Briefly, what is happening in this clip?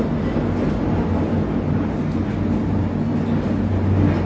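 A steady low machine hum.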